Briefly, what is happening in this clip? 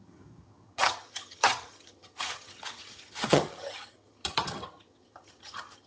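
Chef's knife cutting through a raw head of green cabbage on a cutting board: a run of sharp, crisp crunches and cracks as the blade splits the tight leaves.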